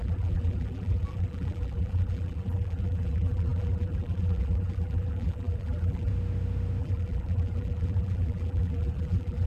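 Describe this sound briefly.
Steady low drone inside a slow-moving 12-series passenger coach, with a thin steady whine a little under 500 Hz above it and no change in pace throughout.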